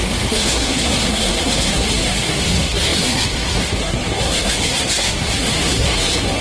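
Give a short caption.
Class 614 diesel multiple unit running along the line, its wheels clicking over rail joints in a quick clickety-clack over a steady rolling rumble. It is heard close up from an open window at the side of the train.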